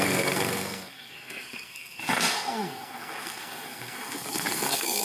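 A push lawn mower's small engine running, cut off abruptly about a second in. About two seconds later comes a single sharp knock, then short falling squeaks and faint clicks and rattles from a mountain bike on a dirt trail.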